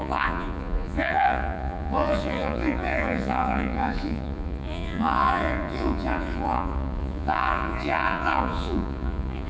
100台灣台北市中正區幸福里 - Protest Speech
Opposite side of the road, Opposition leaders, Speech shows that the Government is chaos, Binaural recordings, Sony PCM D50 + Soundman OKM II
Taipei City, Taiwan, 15 October, 11:31